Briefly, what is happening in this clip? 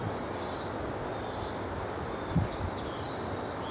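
Outdoor ambience.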